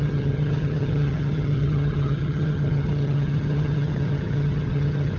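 Engine idling steadily.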